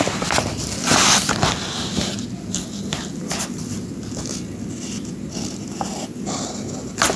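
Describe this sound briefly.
Mechanical pencil scratching faintly across paper in short strokes as letters are written.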